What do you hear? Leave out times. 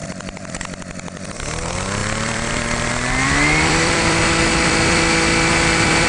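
Small two-stroke brush cutter engine idling.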